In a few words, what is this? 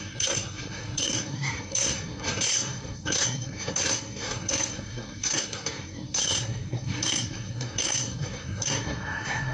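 ratchet wrench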